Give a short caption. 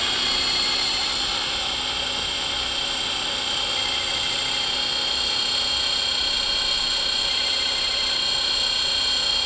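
ALIGN 500 DFC electric radio-controlled helicopter in flight, its motor and rotor giving a steady whine with high tones over a rushing blade noise.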